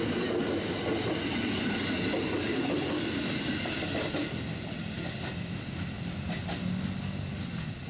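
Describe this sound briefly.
KRL Commuter Line electric multiple unit (ex-Japanese 205 series) passing close by.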